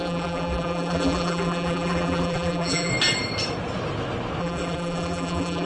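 Steady mechanical din of a metal fabrication workshop, with one ringing clang of struck steel about three seconds in.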